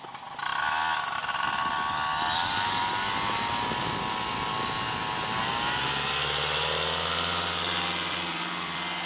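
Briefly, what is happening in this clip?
Paramotor engine running steadily at low throttle.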